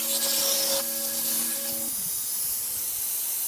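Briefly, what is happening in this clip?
CNC router running while it cuts a hole in a plastic case.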